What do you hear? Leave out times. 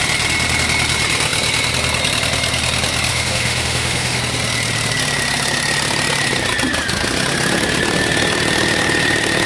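Turbocharged Rover Meteorite Mk 204 V8 engine running steadily, with a high whine over the engine note.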